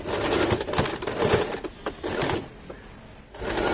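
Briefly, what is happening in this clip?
Domestic sewing machine stitching a seam, its needle running in rapid, even strokes.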